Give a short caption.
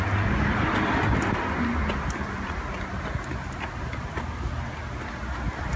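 Outdoor city ambience: a steady low rumble of distant traffic.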